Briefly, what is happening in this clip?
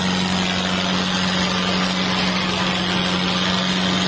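Diesel tractor engine running at a steady pitch, a constant loud drone.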